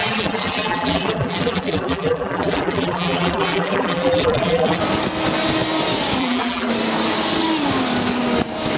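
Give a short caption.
Racing kart engines on the track, several at once, their pitch repeatedly falling and climbing again as the karts slow into and accelerate out of the corners.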